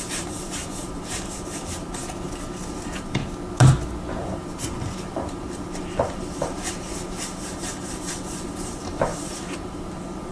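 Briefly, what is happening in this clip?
Trading cards rubbing and flicking softly as they are slid one behind another through the hands.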